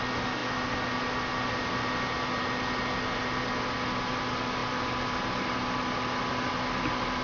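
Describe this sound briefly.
Steady electrical hum with an even hiss and a few faint steady whine tones, unchanging throughout.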